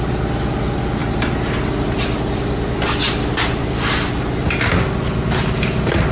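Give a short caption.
Steamed squash pieces being tipped from a pressure cooker's strainer basket into a plastic mixing bowl: soft clatter and small clicks.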